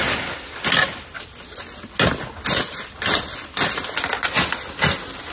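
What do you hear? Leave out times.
Leaves and stems rustling and snapping as plants are picked by hand, with a few sharp snaps scattered through.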